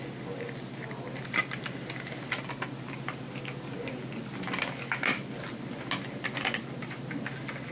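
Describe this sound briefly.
Irregular light clicks and taps of small plastic parts being handled as a battery is fitted into a battery-powered Trackmaster toy engine.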